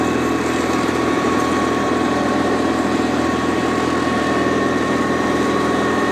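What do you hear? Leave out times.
Small engine running steadily at a constant speed.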